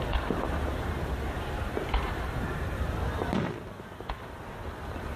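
Aerial fireworks going off: a string of sharp bangs, several in the first two seconds and the loudest about three and a half seconds in, over a low steady rumble.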